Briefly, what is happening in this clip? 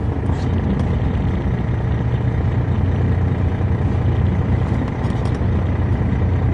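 Detroit Diesel Series 60 engine of a 2003 MCI D4500 coach, heard from on board, running with a steady low drone.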